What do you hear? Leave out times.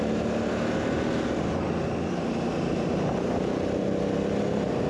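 Honda Africa Twin CRF1000's parallel-twin engine accelerating.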